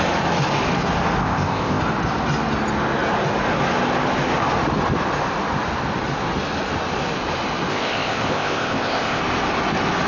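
Steady road and engine noise of a moving car, heard from inside its cabin while driving in light city traffic.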